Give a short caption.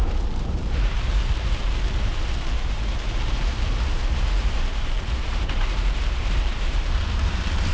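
Storm wind and heavy rain, with a steady deep rumble of wind on the microphone under a hiss of rain.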